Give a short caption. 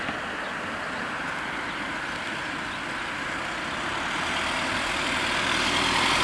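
A car drives past close by.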